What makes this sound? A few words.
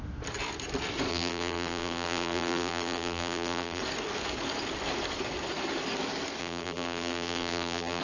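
RC bulldozer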